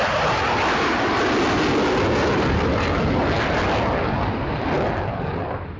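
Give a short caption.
Eurofighter Typhoon fighter jet flying past with its twin afterburners lit: a loud jet roar.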